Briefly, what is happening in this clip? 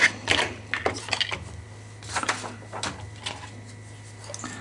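Irregular small clicks and rattles of hand tools and a circuit board being handled on a workbench during desoldering, over a steady low hum.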